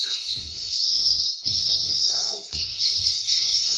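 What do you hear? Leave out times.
Recorded swiftlet calls played through tweeter speakers in a swiftlet house: a dense, continuous high chirping twitter.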